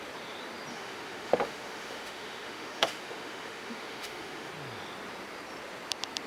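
Steady hiss of flowing river water. About one and a half seconds in comes a short sharp knock, and a second and a half later a sharp click, as a homemade bow is shot at fish from a bamboo raft. Three quick light ticks come near the end.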